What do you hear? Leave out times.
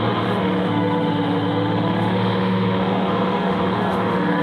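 Motorboat engine droning steadily, a hum with many overtones.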